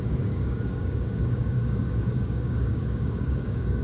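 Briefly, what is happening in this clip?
Cabin noise of a Boeing 717-200 on final approach: the steady low rumble of its Rolls-Royce BR715 turbofans and airflow.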